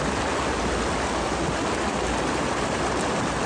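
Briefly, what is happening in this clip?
Shallow, rocky mountain stream rushing over rocks and small rapids: a steady, even sound of running water.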